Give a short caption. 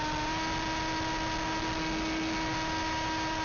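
Electric motor and pusher propeller of a Sky Surfer v5 RC glider in flight, heard from a camera mounted on the plane: a steady whine over wind rush.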